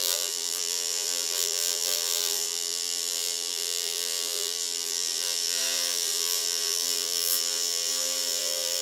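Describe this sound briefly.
Wood lathe running with a steady motor hum while a hand-held turning tool cuts and scrapes the spinning wooden spindle.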